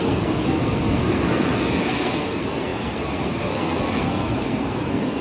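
Small sea waves breaking and washing over a shallow rocky shelf: a steady rushing surf that swells and eases gently.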